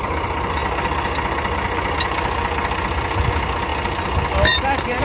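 Massey Ferguson 260 tractor's diesel engine running steadily with a low, even pulse, driving a wheat thresher through its shaft. A sharp click about four and a half seconds in.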